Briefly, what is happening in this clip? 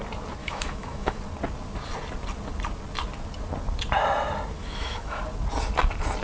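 Close-miked chewing and biting of a mouthful of meat and vegetables over rice, with many short wet clicks and smacks and a few longer breaths or slurps, over a steady low rumble.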